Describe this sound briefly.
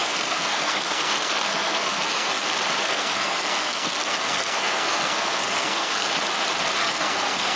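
Heavy thunderstorm rain hissing steadily, heard from inside a car.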